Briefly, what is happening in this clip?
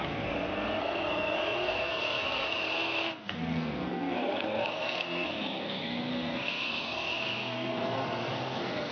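Off-road race buggy engine revving hard under throttle on a dirt hill climb, rising and falling.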